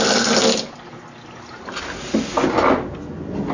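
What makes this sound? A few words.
water tap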